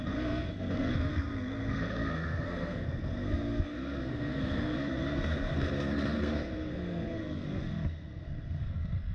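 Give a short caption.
Dirt bike engine heard close up from the rider's own bike, its revs rising and falling constantly as it is ridden hard along a race trail.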